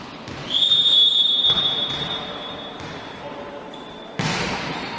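Volleyball referee's whistle blowing a long, steady, high note for service in a reverberant sports hall, sharpest at first and trailing off over about three seconds. A single knock of the ball on the floor comes at the start, and a sharp smack of the serve comes near the end.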